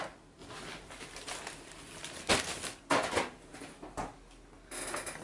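Plastic mailer bags crinkling and rustling as they are handled: a handful of short rustles with quiet gaps between them, and a longer rustle near the end.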